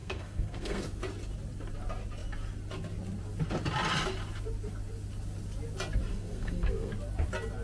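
Skewers of meat and vegetables sizzling over a charcoal grill, with metal skewers clicking and knocking as they are turned and set down. A louder hiss of about half a second rises a little before the middle, over a steady low hum.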